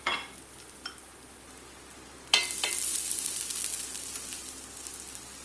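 Vegetables sizzling on the hot grill plate of a tabletop raclette machine: the sizzle starts suddenly a little over two seconds in as more vegetables are laid on, then slowly eases. A few short clicks of wooden tongs on the plate.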